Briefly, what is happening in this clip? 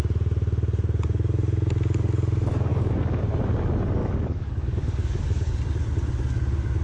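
Motorcycle engine running while the bike is ridden through slow traffic, heard from on the bike over a heavy, steady low rumble.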